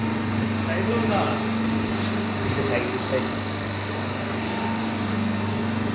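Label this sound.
hydraulic pump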